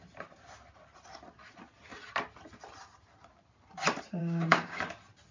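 A small cardboard box being handled on a desk and its lid lifted open: soft rubs, scrapes and light taps of cardboard. About four and a half seconds in there is a brief pitched vocal sound, the loudest moment.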